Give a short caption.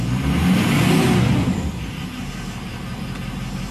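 A 2007 Ford F-350's 6.0L Power Stroke V8 turbo-diesel, heard from inside the cab, idling and revved briefly several times, each rev a rise and fall in engine pitch.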